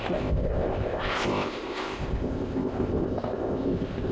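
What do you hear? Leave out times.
Wind buffeting the microphone of a camera moving fast down a ski slope, over a steady hiss and scrape of edges sliding on packed snow.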